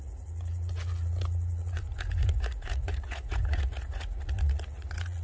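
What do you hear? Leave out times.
Crickets chirping steadily over a low rumble.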